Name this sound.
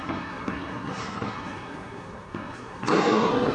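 tennis ball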